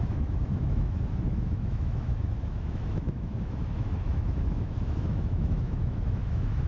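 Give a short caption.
Wind buffeting a GoPro action camera's microphone: a loud, steady low rumble over the road noise of a car driving along.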